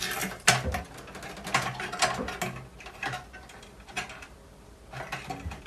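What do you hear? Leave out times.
Sheet-metal housing of an attic exhaust fan being worked loose with a hand tool: irregular metallic clanks, scrapes and clicks, with the metal knocking and rubbing against wood.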